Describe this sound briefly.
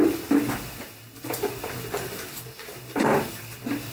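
Hard plastic knocks and clicks from a motorcycle's plastic airbox and wiring harness being handled and unclipped by hand.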